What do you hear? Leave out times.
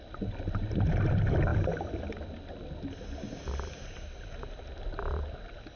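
Underwater recording of a diver breathing through a scuba regulator: a hissing inhale.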